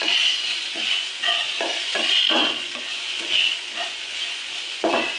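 A spatula stirring and scraping through onions and green chillies sautéing in hot oil in a wok-shaped pan, with scraping strokes roughly once a second over a steady sizzle.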